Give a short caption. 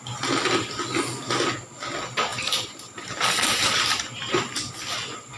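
Plastic bag of boiled balut eggs rustling and crinkling as the eggs are taken out onto the table, with light taps and crackles of eggshells being peeled.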